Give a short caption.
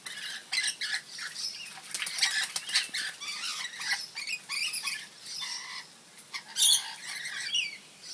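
Rainbow lorikeets chattering with a continuous stream of short, shrill screeching calls, with wings flapping and splashing in the birdbath water now and then as they bathe.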